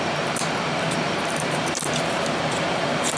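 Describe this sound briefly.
Small 3D-printed plastic parts and a Raspberry Pi camera module being handled and fitted together by hand. They give a handful of sharp, short clicks over a steady faint hum.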